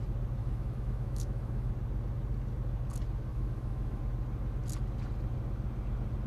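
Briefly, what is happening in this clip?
A machine, most likely an engine, runs at a steady, unchanging low hum.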